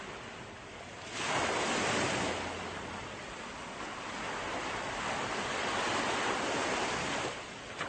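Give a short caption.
Ocean surf breaking on a sandy beach and washing up the sand.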